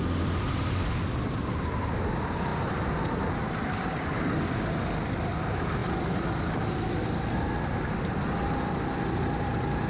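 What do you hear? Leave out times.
Go-kart engine running hard on a racing lap, heard from the kart's onboard camera.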